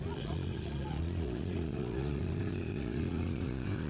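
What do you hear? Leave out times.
Dirt bike engine revving up and falling back again and again, its pitch sweeping up and down, with voices around it.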